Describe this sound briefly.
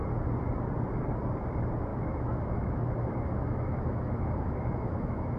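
Steady low background noise.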